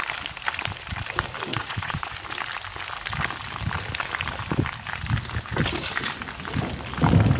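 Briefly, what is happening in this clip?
Whole fish frying in hot oil in a pan: a steady crackling sizzle of many fine pops.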